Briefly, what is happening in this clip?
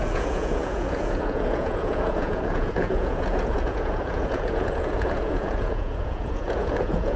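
Steady rumbling ride noise with wind buffeting the microphone, the hiss and rumble of rolling along city streets on a bicycle.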